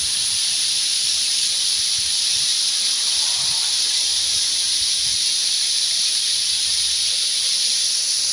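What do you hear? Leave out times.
Waterfall water pouring down a rock face and splashing into a shallow pool.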